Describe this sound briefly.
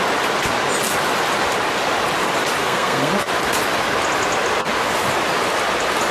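Steady rushing noise, like running water, with scattered faint rustles and snaps of brush and twigs.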